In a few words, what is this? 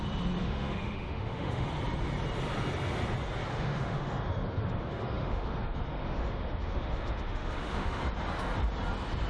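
tram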